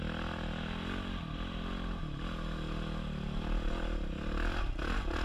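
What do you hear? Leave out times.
Yamaha dirt bike's single-cylinder engine revving up and down as it is ridden over a rough, rocky trail, with clatter and knocks from the bike over the bumps.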